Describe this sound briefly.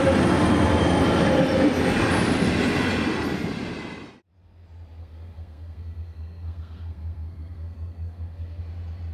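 A pair of L class diesel-electric locomotives hauling an empty grain train pass close by, engines running loud with the wheels and wagons rumbling on the rails.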